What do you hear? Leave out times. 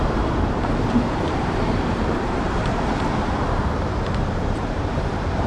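Steady road traffic.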